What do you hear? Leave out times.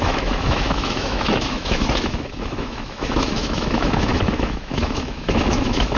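Mountain bike ridden down a wet dirt trail.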